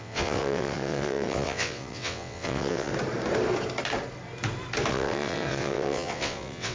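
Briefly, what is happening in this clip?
Skateboard wheels rolling back and forth across a concrete mini ramp, the rumble swelling and fading with each pass. Sharp clacks of the board and trucks striking the coping come at each lip, with a steady low hum underneath.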